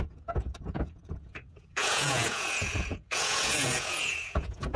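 Light knocks and clicks of metal work, then two loud bursts of a hissing shop tool, each a little over a second long and starting and stopping sharply.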